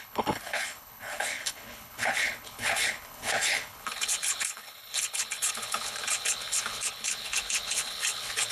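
Kitchen knife cutting raw potato into cubes on a wooden cutting board: separate cuts at first, then a fast, even run of chops from about three and a half seconds in.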